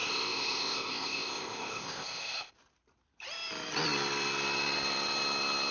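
Cordless 20V rotary hammer drill boring a small hole into a wall, its motor running at a steady pitch. It stops about two seconds in, then starts again about a second later and runs on.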